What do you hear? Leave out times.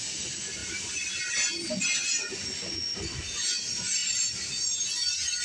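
Freight cars (covered steel coil cars and a gondola) rolling past close by, their wheels squealing in several high steady tones.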